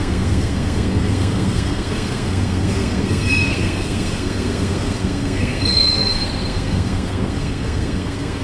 Ostrava-Mariánské Hory a Hulváky, Česká republika - Pod
Below, but not entirely under the railway bridge.
Ostrava-Mariánské Hory a Hulváky, Czech Republic, 8 November 2013